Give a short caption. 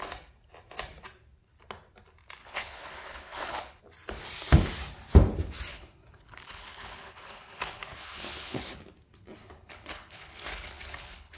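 Box cutter slitting packing tape along the seam of a styrofoam box, with irregular scraping, rubbing and tearing as the blade and hands work along the foam.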